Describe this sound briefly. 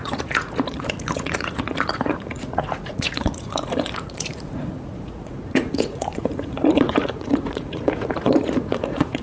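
Close-miked chewing of Kyoho grape jelly: wet, squishy mouth sounds with many sharp clicks and smacks.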